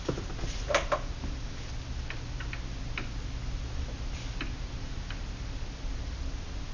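Stylus tapping and scraping on a drawing tablet while numbers are handwritten: faint, irregular light clicks, a few at a time, over a low steady hum.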